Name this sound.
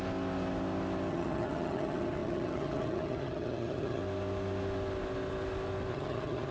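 outboard motor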